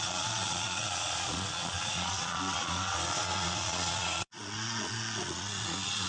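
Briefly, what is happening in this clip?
Petrol brush cutter (string trimmer) engine running steadily as it cuts grass, its pitch wavering slightly under the load.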